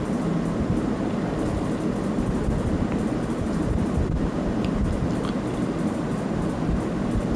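Steady, low room noise, a faint hum and hiss with no speech. There are a couple of faint short ticks a little after halfway through.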